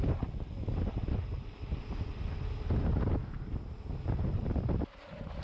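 Wind buffeting an action camera's microphone as a mountain bike rides at speed, a loud low rumble that drops suddenly to a quieter level about four and a half seconds in.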